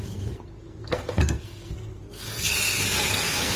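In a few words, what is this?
water tap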